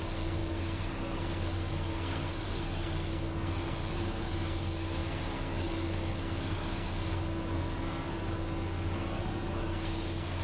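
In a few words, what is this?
spray gun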